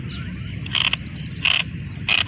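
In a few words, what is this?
sprinkler rotor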